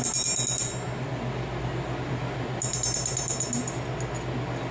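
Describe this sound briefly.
A cockatoo tapping a small metal handbell held in its beak.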